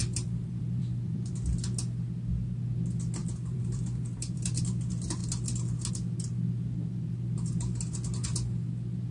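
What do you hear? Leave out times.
Typing on a computer keyboard.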